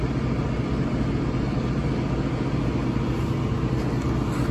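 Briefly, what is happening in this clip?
Steady low mechanical hum and rumble of background machinery, unchanging throughout.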